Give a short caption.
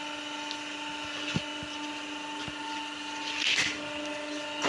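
Areca leaf plate press machine running with a steady hum, broken by scattered knocks and rattles as the leaf sheath is handled and the dies are worked.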